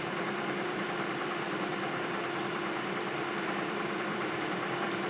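Centre lathe running steadily, its spindle drive giving an even hum with one clear steady tone over a mechanical whirr.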